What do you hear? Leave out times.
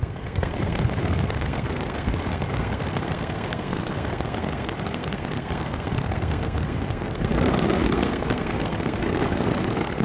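Fireworks display: a dense rapid-fire barrage of crackling and popping with loud booming bursts.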